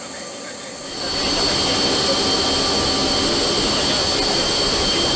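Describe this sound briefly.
Aircraft turbine engines running steadily, heard from inside the open cabin door.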